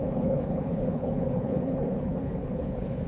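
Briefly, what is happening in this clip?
TRTA (Tokyo Metro) 7000 series subway train running at speed, heard from inside the car: a steady rumble of wheels, running gear and its Hitachi traction motors.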